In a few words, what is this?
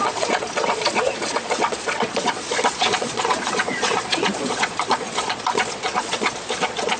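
straw rustling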